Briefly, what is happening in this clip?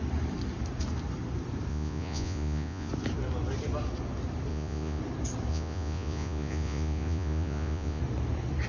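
Outdoor background: people talking in the background over a steady low rumble, with a few faint clicks.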